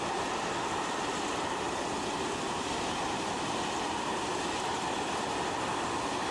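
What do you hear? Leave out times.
Freight train of covered hopper wagons rolling past steadily, its wheels running on the rails.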